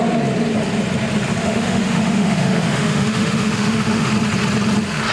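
Reynard 92D Formula Holden's Holden V6 engine idling steadily at low revs.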